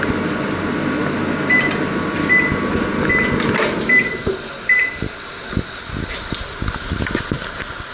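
Panasonic inverter microwave oven running with a steady fan hum, then beeping five times, just under a second apart, as its cooking cycle ends. The door latch clicks open about three and a half seconds in, the hum stops, and a few light knocks follow as the door is lowered.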